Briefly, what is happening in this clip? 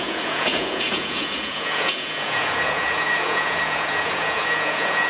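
Steady rushing background noise with a high whine.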